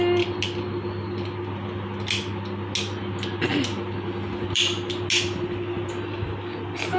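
Detachable parts of a die-cast crash-toy car being handled and snapped back onto its body by hand. About five separate sharp clicks are spread over several seconds, with the two loudest close together about four and a half seconds in.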